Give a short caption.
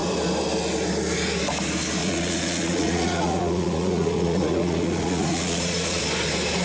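Single-engine propeller plane's piston engine running steadily on the ground, a constant drone. Snatches of voices come over it.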